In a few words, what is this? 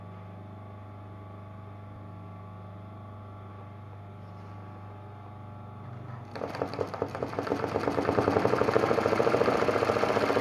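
sewing machine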